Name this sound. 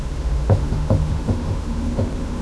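cat tree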